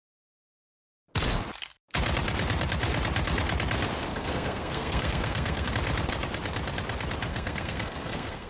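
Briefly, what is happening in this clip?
Automatic gunfire.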